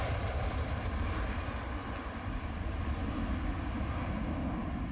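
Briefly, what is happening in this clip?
Boeing 757's twin jet engines at takeoff power as the airliner lifts off and climbs away.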